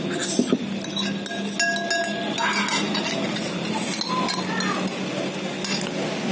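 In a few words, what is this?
cutlery on bowl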